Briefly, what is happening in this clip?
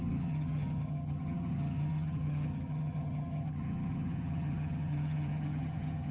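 Motorcycle engine heard from a camera mounted on the bike, its revs rising and falling continuously through the corners with several abrupt pitch jumps at the gear changes.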